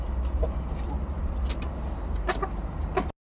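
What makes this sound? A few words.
chicken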